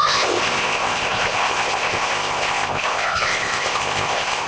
Śródmieście Północne, Warszawa - Fontanna Palac Kultury i Nauki (b)
Fontanna Palac Kultury i Nauki (b), Warszawa